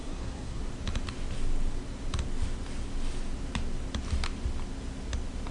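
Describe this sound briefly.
A computer mouse clicking about a dozen times at irregular intervals, some clicks in quick pairs like double-clicks, over a faint low hum.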